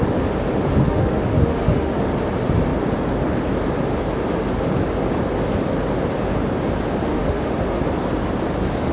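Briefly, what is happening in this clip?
Distant coal train hauled by an electric locomotive rolling across a steel truss bridge: a steady rumble of wagons on the rails.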